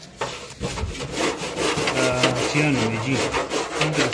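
A hand brush scrubbing engine degreaser over a car's wet plastic wiper cowl, in a quick run of repeated scrubbing strokes that grows louder about a second in.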